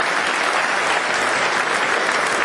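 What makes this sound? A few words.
crowd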